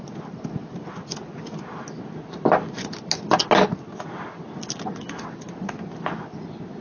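Small metal pliers and fingers handling a foil-wrapped vape part: light foil crinkling and scattered ticks, with two sharp clicks, the loudest about two and a half and three and a half seconds in.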